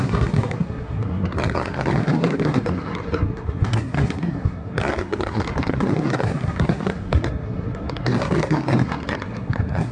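Loud aerial fireworks barrage: many shells bursting in quick succession, a continuous dense crackle over low thuds, thinning briefly twice.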